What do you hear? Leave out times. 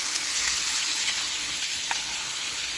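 Mangrove snapper fillets pan-frying in hot oil in a skillet: a steady sizzle with small pops and crackles.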